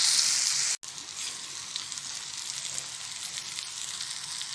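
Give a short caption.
Eggplant pieces sizzling in oil and masala in a kadhai while a spoon turns them, a steady frying hiss.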